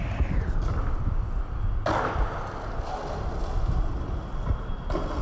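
Skateboard wheels rolling over street pavement, a steady rough rumble with a few knocks from the board. The sound changes abruptly twice, about one and a half and four and a half seconds in.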